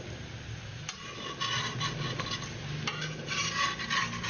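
Ghee sizzling under a layered lachha paratha on a hot iron tawa, the hiss swelling louder twice.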